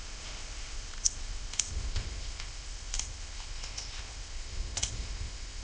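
Computer mouse buttons clicking about eight times at uneven intervals, selecting faces on a CAD model, over a low steady hum.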